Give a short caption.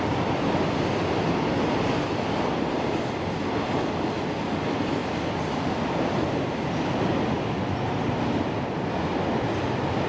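Long freight train of container wagons rolling past: a steady loud rumble of steel wheels on rail.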